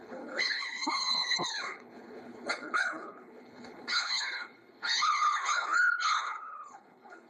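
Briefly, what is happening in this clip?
Labrador retriever puppies whining and yipping.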